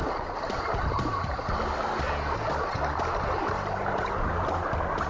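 Steady rush of flowing water on a shallow river riffle.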